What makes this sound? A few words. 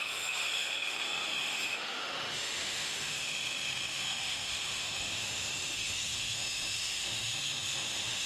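angle grinder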